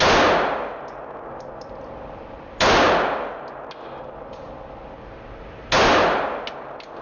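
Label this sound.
pistol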